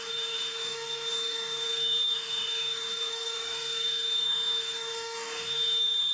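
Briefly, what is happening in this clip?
Vacuum cleaner running steadily and very noisily, sucking sawdust up through a ribbed swimming-pool hose into a homemade bucket cyclone separator. The ribbed hose adds a high whistle that wavers in pitch and strength.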